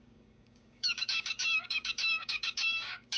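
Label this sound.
cockatiel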